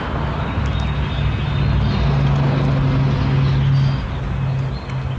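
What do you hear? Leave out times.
Aircraft passing overhead.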